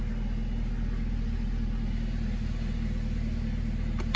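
Supercharged 6.2 L V8 (LT4) of a 2019 Chevrolet Camaro ZL1 idling steadily, heard from inside the cabin. Near the end come two quick clicks, and then the engine shuts off abruptly.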